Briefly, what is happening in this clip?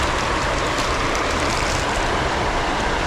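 Steady rushing of a creek's flowing water.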